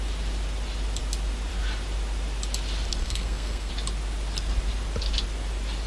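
Computer mouse buttons and keyboard keys clicking at irregular intervals, light sharp clicks, over a steady low hum.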